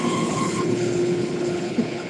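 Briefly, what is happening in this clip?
Automatic tunnel car wash running.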